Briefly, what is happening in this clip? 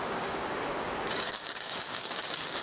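Flux-core wire-feed welder arc crackling and sputtering as short welds are laid on a square-tube go-kart frame.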